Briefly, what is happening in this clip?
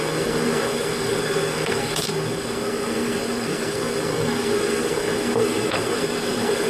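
Small metal parts of a soldering iron clicking against each other and being set down on a wooden desk: a few short sharp clicks.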